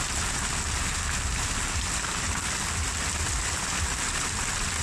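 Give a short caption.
Heavy rain pouring onto the open sea surface.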